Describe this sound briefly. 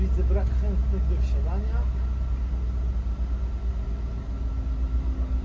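Autosan Sancity M12LF city bus on the move, heard from the driver's cab: a steady low engine and road rumble with a thin constant whine. The engine note rises and falls a little as the bus speeds up and slows.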